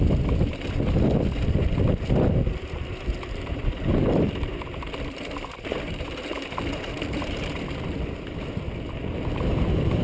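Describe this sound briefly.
Wind buffeting the microphone of a handlebar-mounted action camera as a mountain bike rolls fast down a rough, sandy trail.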